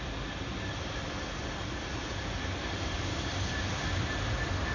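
An approaching train, its low rumble growing steadily louder, with a thin high steady tone that strengthens near the end.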